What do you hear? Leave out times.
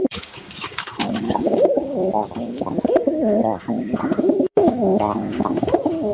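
Domestic pigeons cooing almost continuously, with sharp clicks of beaks pecking grain from a steel plate.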